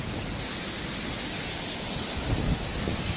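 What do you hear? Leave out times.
Waterfall pouring onto rocks: a steady rushing of falling water.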